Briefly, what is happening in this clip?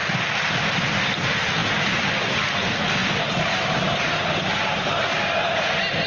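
Large arena crowd of basketball fans chanting and singing without pause, many voices in a dense, steady wall of sound.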